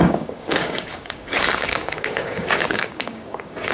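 Crinkling and rustling of the small packaging packet that holds the drone's spare accessories as it is handled and opened, in irregular crackles. A soft knock just after the start.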